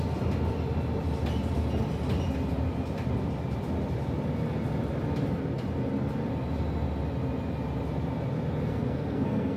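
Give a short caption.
Cabin noise inside a moving MAN A22 Euro 5 diesel city bus: a steady engine and road rumble.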